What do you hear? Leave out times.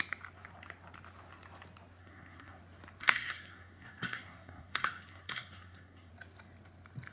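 Irregular clicks and taps of hard plastic parts and a small screwdriver handled while a cordless phone base unit is taken apart, its casing and circuit board knocking together. A faint steady low hum runs underneath.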